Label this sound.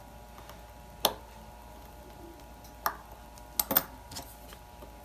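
watch tools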